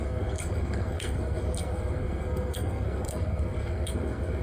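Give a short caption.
Close-miked chewing of rice and stew: wet, squishy mouth sounds with frequent short clicks, over a steady low hum.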